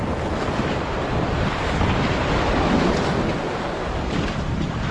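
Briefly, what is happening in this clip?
Wind buffeting the microphone over the wash of sea waves and water splashing against a small wooden boat, swelling and easing in gusts.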